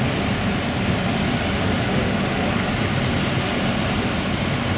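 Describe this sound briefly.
Steady rush of wind and sea heard from high on a ship's deck.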